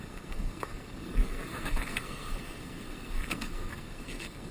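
Scattered knocks and clunks of gear being handled inside an aluminum jon boat, with a low rumble underneath.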